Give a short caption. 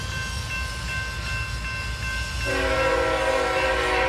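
CSX diesel locomotive's multi-chime air horn sounding for the grade crossing.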